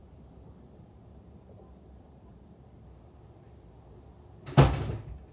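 A faint, short, high-pitched chirp repeating about once a second. About four and a half seconds in comes a loud knock or thump, then a softer knock about a second later.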